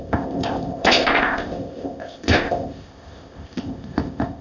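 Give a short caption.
Table football in play: the hard ball struck by the plastic player figures and banging off the table walls, with the steel rods knocking against their stops, in an irregular string of sharp knocks and thunks with short pauses between rallies.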